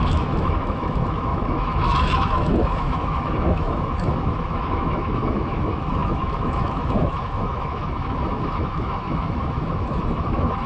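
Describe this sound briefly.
Wind rushing over a bicycle-mounted camera's microphone with the steady roar of tyres rolling on asphalt during a road ride.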